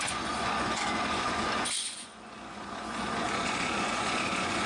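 Automatic packing clip-making machine running: a steady mechanical clatter with scattered metallic clicks. About two seconds in, a sharp click, then the noise drops away and builds back up over a second or so.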